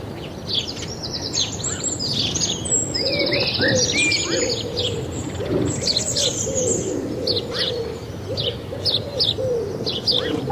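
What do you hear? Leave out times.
House sparrows chirping without a break, many short overlapping chirps. Beneath them run low, wavering cooing calls.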